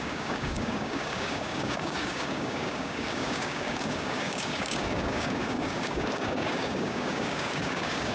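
Wind buffeting the microphone over splashing water as windsurf boards plane through the chop, with a few short sharp slaps.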